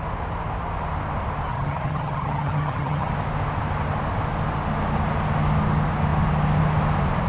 Wetlands area and elevated boardwalk, Heritage Park Trail, Smyrna, GA, USA - Wetland Boardwalk
An ambience recording made on the side of a boardwalk over some wetlands. It's winter, so wildlife activity is minimal. There were some squirrels rustling in the leaves, as well as some birds. It's a nice place, but there's a busy road off to the right side that produces lots of traffic sounds. EQ was done in post to reduce the traffic rumble.
[Tascam Dr-100mkiii w/ Primo Em-272 Omni mics]